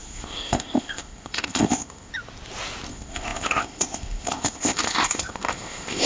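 Irregular light clicks, knocks and rustles of fishing tackle being handled, with a short rustle about six seconds in.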